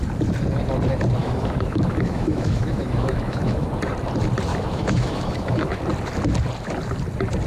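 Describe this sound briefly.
Wind buffeting the microphone and water slapping against a sit-on-top kayak's hull, with scattered small knocks throughout.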